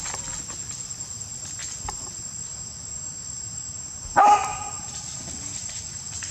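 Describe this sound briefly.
Insects droning steadily in a high, even tone.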